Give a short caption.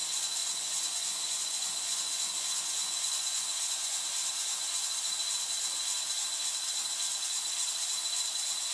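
Belt grinder's electric motor, speed-controlled by a variable frequency drive, spinning up from a start and running steadily with a high whine and belt hiss.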